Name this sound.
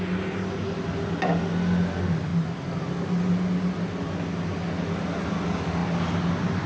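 cooking pan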